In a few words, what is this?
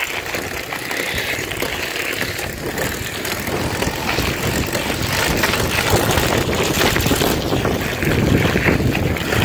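bicycle ride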